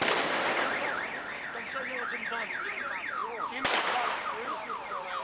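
A car alarm wailing with a fast up-and-down warble, set off in the street, with two sharp firecracker bangs: one about a quarter second in and a second about four seconds in.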